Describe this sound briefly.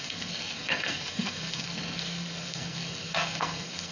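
Sliced onions sizzling in hot oil in a metal wok, with a spatula repeatedly scraping and clacking against the wok as they are stirred.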